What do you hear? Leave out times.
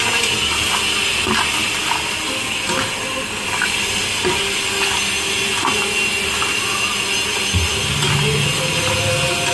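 A hand mixing marinated raw mutton in a stainless steel bowl: soft wet squishing with a few sharp knocks and clicks against the bowl, over a steady background hiss.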